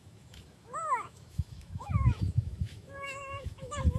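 Short high animal calls, about four of them: an arching cry about a second in, a falling one about two seconds in, and a flat held one just after three seconds, with low rumbling noise from about two seconds in.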